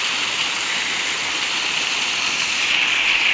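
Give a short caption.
Water rushing over a small rocky waterfall cascade.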